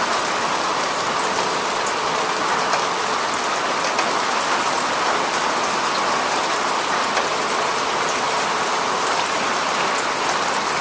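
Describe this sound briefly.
Heavy rain falling steadily: a dense, even hiss with a fine patter of individual drops.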